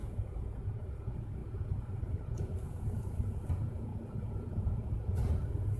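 Steady low rumble of a vehicle engine idling, heard from inside the car's cabin.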